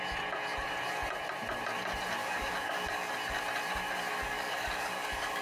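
Homemade mash mixer stirring grain into the mash tun: a steady mechanical hum with a soft knock about two to three times a second as the paddle turns, and scattered light clicks.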